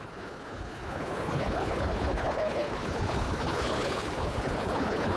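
Black Sea surf: small waves breaking and washing up over the sand at the water's edge, the wash swelling about a second in and again near the middle.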